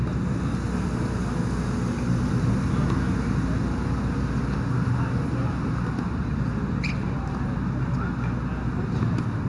Av. de lEsplanade, Montréal, QC, Canada - Tennis court in busy park
Jeanne Meance Courts, Zoom MH-6 and Nw-410 Stereo XY
Québec, Canada, 23 August, 20:06